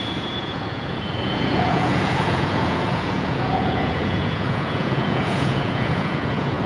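Steady background noise with a few faint thin tones, without speech.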